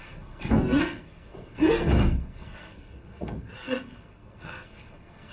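Two heavy thumps on a hollow wooden stage riser, about a second apart, with short voiced sounds (grunts or exclamations) over them, then a few lighter knocks and shuffling.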